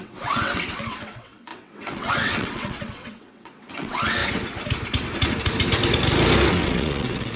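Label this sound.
snowblower engine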